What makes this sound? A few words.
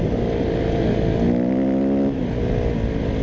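motorcycle engine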